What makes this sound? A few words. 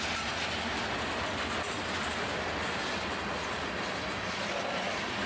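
freight train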